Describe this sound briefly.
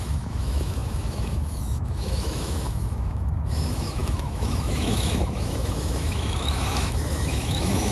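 Small electric motors and gearboxes of RC crawler trucks whining up and down with the throttle as the trucks climb over a log, tyres crunching and rustling through dry leaves.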